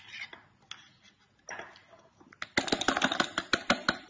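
Metal spoon working dal batter in a small stainless steel bowl: soft scraping, then a rapid run of sharp metallic clinks, about nine a second, for under two seconds starting near the three-second mark.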